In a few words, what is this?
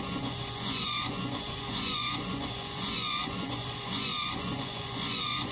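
test rig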